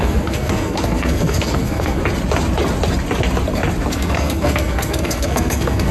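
Quick, irregular footsteps on a hard floor, a few light slaps a second from a toddler's sandals.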